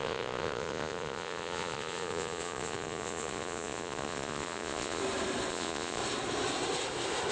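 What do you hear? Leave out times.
Jet airliner on approach to land.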